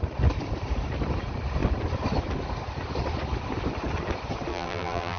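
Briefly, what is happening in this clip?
Running noise of a moving passenger train, a steady rumble.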